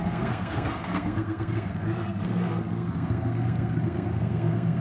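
Race car engines running at low revs: a Volvo race car drives slowly past along the pit lane while other race cars idle in the queue behind it. The engine note is steady, with no hard acceleration.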